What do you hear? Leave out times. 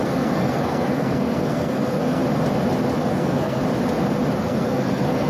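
Steady cabin noise inside an Embraer ERJ-145 regional jet in its climb after takeoff: the drone of its rear-mounted Rolls-Royce AE 3007 turbofans and rushing air, with a steady hum running through it.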